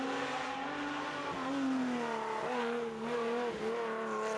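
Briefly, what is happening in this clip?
Historic rally car engine revving hard up a hillside stage, its pitch repeatedly climbing and dropping with gear changes and lifts for the hairpins.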